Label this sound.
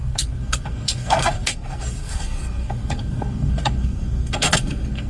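flasher relay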